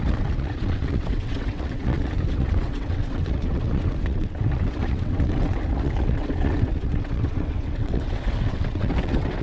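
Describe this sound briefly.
Mountain bike riding down a leaf-covered dirt singletrack, heard from a camera mounted on the bike. Wind rumbles steadily on the microphone under the tyres rolling over dry leaves and dirt, with frequent knocks and rattles as the bike goes over bumps.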